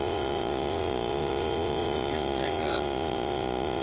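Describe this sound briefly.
Hart 20V cordless 2-gallon air compressor motor running with a steady, even hum while it refills its tank, its battery nearly drained. A few faint clicks sound over it.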